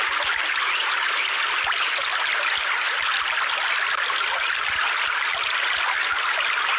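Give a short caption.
Shallow rocky stream flowing over and around stones, a steady rush of running water.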